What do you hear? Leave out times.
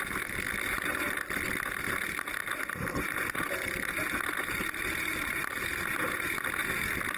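Mountain bike riding fast down a rough dirt trail: a constant rush of tyres and wind with many small rattles and knocks as the bike jolts over the ground, picked up by a camera fixed to the seatpost.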